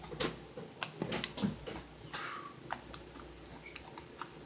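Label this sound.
slime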